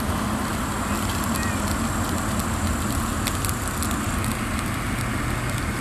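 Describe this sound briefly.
Pork ribs sizzling on the grate of a small charcoal grill over hot briquettes: a steady hiss with scattered faint crackles, over a steady low rumble.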